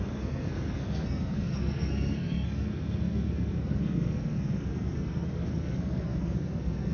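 Diesel engine of a Petter-type self-start generator running steadily at constant speed, with a low, rapid beat.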